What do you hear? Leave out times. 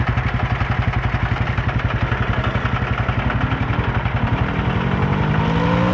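Sport quad engines running on a road, with a steady low engine drone underneath.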